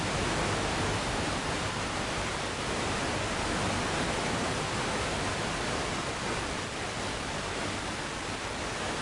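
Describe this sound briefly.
Steady static hiss from an analog FPV video receiver's audio channel, easing and swelling in strength now and then.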